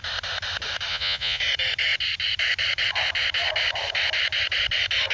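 SB7 spirit box sweeping through radio frequencies in reverse: a steady hiss of static chopped by about ten clicks a second, with brief snatches of radio sound.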